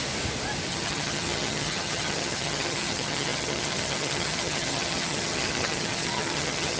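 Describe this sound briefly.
Small waterfall pouring through a stone weir into a pool: a steady, even rush of falling water.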